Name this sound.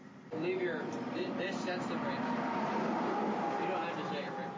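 air hiss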